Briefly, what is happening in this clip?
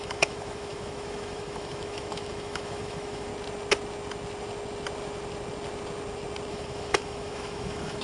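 A steady mechanical hum on one even tone.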